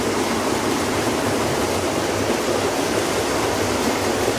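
Several OO gauge model trains running at once: motors whirring and many small metal wheels rolling over the track, heard as a steady, even rushing noise.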